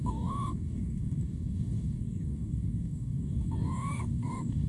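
Baby macaque crying in high, plaintive calls: a short cry just after the start, then a longer rising cry near four seconds and a short one right after it. A steady low rushing noise runs underneath.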